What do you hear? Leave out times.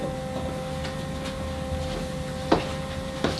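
An enamelled steel pot lid is set down on a pot on a cast-iron wood stove.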